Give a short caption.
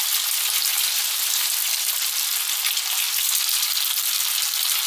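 Food frying in hot oil in a pan, with a steady sizzle.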